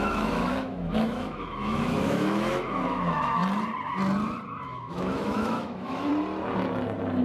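Ford Mustang doing donuts: the engine revs up and down about once a second while the rear tyres squeal steadily as they spin and slide.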